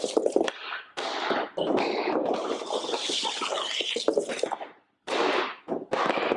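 Off-ice hockey shooting: a stick blade and puck scraping across the hard floor, with sharp clacks as backhand shots are taken and pucks hit the net, in irregular bursts.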